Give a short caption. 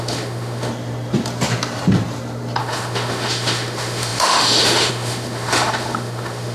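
Scattered small clicks and rustles of hands handling objects.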